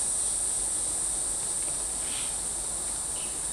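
Steady high-pitched insect chirring over a low background hum, with two faint short sounds in the second half.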